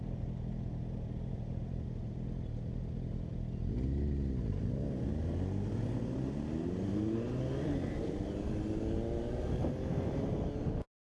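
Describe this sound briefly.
Honda CBF125's single-cylinder 125 cc four-stroke engine idling steadily.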